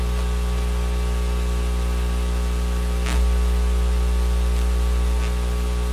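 Steady electrical mains hum, a low buzz with a ladder of overtones over faint hiss from the broadcast audio feed. There is a faint click about three seconds in.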